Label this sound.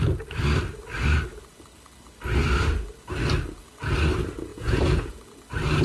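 gear motor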